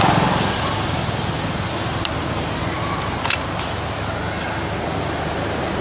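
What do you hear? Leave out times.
Steady, high-pitched insect drone, a single unbroken tone like a cricket or cicada, over a low outdoor rumble.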